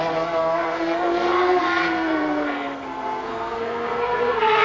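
Engines of several racing sidecar outfits running hard at high revs. One engine note slides slowly down over the first few seconds, then the engines rise in pitch and grow louder near the end.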